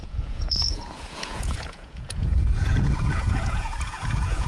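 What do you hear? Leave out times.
Wind buffeting the camera microphone.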